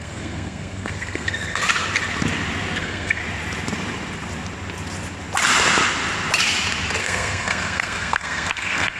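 Badminton racket strikes on a shuttlecock during a doubles rally, the loudest a jump smash about five seconds in. Near the end comes a run of sharp, evenly spaced claps, about three a second.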